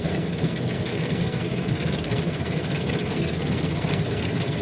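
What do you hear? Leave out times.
Kubota DC-93 combine harvester's diesel engine running steadily under harvesting load, growing slightly louder as the machine comes closer.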